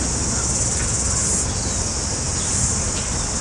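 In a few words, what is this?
insects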